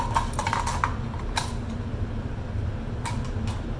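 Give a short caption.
Scattered light clicks and taps of hands working the stranded wires of an electrical cord at a workbench, over a steady low hum.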